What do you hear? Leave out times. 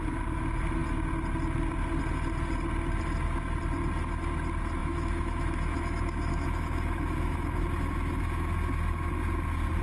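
Motorcycle engine running at road speed under a deep rumble of wind and road noise, its note drifting gently up and down with throttle.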